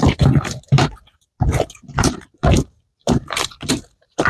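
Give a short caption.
Clear glitter slime with small beads in it being squeezed, stretched and folded by hand, making irregular sticky pops, clicks and squelches.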